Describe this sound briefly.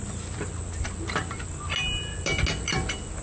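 Metal clinks and clanks of a cross-shaped lug wrench and tools on the wheel nuts as a car wheel is bolted back on.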